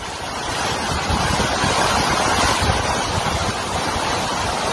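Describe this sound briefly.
Hurricane winds blowing hard and buffeting the microphone.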